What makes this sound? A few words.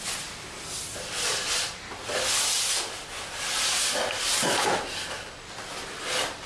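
cardboard box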